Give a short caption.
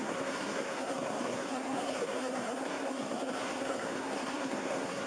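Woolf compound beam pumping engine running on compressed air, a steady mechanical running noise.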